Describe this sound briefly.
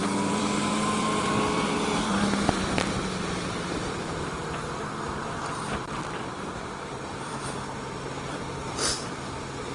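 Honda Gold Wing's flat-six engine running as the motorcycle cruises.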